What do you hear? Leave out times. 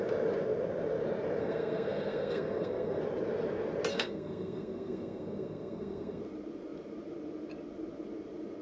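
Gas forge burner running with a steady rushing flame.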